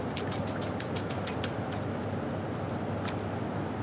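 Steady rush of river water pouring over a low dam and rapids. A quick run of sharp clicks comes through the first second and a half, with one more click a little after three seconds.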